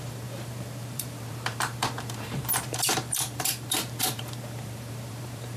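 A quick run of about ten light clicks and taps of small hand tools being handled on a hard desk, spread over about three seconds, over a faint steady low hum.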